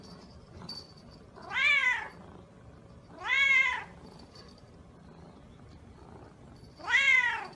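A cat meowing three times while begging, each meow about half a second long and arching up then down in pitch; the first comes about one and a half seconds in, the second a second and a half later, and the third near the end.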